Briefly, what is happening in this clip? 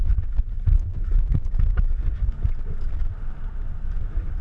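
Mountain bike descending a rough, rocky downhill trail: a steady low rumble of wind buffeting the helmet-mounted camera's microphone, with constant rattling clicks and knocks from the bike and tyres over rocks and roots.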